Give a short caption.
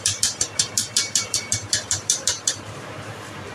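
A sieve of flour and cocoa powder being tapped over a glass mixing bowl to shake the powder through.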